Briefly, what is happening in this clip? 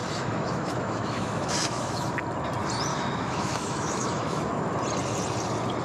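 Steady outdoor background noise with a few faint short clicks and some faint high chirps.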